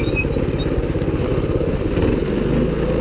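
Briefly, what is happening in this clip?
Mini bike's small single-cylinder engine running steadily while riding, its pitch shifting a little now and then as the throttle changes.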